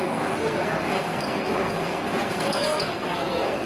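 Ride inside a moving vintage streetcar: a steady clatter and rattle from the car body and its wheels on the rails, with voices in the background.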